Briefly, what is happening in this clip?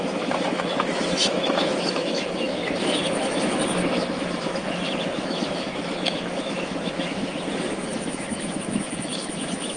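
Outdoor ambience.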